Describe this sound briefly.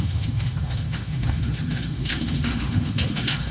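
Budgerigars pecking and nibbling at fresh green leaves: irregular small clicks and rustles, over a low steady hum.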